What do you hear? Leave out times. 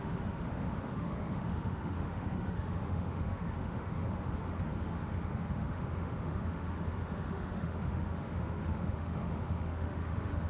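Reliant Kitten's 848 cc four-cylinder engine running steadily at cruising speed, heard inside the cabin as a constant low drone with road noise.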